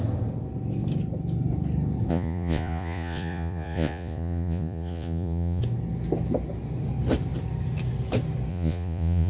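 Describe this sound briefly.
Bunches of green bananas being handled and set down, giving scattered sharp knocks and clicks, about a dozen, over a steady low rumble.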